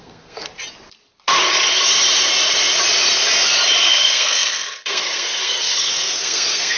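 A steady rasping, rubbing noise starts abruptly about a second in, breaks off for a moment a few seconds later, then carries on a little quieter.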